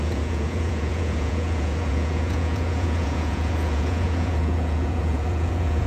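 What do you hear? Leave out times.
JCB crawler excavator's diesel engine running steadily as its bucket digs into a mound of earth and stones.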